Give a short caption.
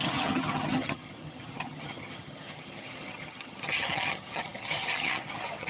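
Packaging being handled during an unboxing.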